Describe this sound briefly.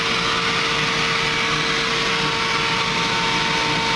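CNC milling machine spindle running and a small end mill cutting a slot in a wooden CO2 dragster blank: a steady whine at a constant pitch over an even hiss.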